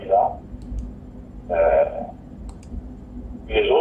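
A person speaking in short phrases separated by pauses, with a few faint clicks in between.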